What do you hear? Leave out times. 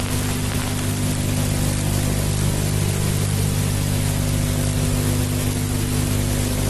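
Videotape playback noise: a steady low electrical hum under an even hiss.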